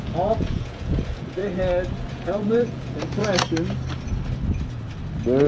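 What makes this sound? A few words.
voices, motorcycle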